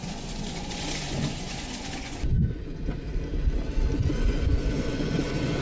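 Outdoor background hiss, then a sudden change about two seconds in to a 1/10-scale RC crawler driving over loose gravel, its tyres crunching on the stones with scattered low knocks.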